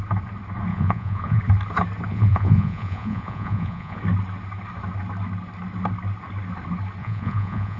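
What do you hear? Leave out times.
Water rushing along the hull of a Lightning sailboat under way, with wind buffeting the deck-mounted camera's microphone in an uneven rumble.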